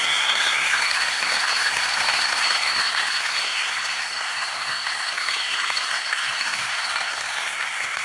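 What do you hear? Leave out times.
Large audience applauding steadily.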